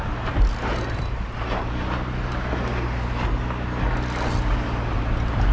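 A boat's engine running steadily at low revs, with wind and water noise and a few brief knocks.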